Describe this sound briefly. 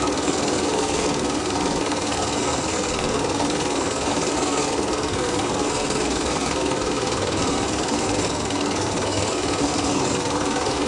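Home cine film projector running steadily: a continuous mechanical whirr and clatter from the film transport.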